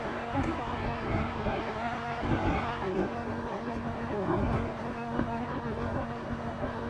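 Heavy storm surf breaking on a beach, mixed with strong wind buffeting the microphone: a steady, dense rushing noise whose upper hiss thins out about two and a half seconds in.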